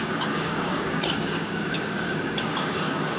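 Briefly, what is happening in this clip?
Commercial wok stove's burner running with a loud, steady rushing noise while a metal ladle scrapes and clacks irregularly against a carbon-steel wok, stir-frying chopped meat and chillies.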